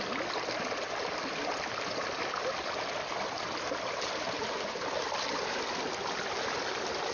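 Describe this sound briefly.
Shallow stream water running over flat rock.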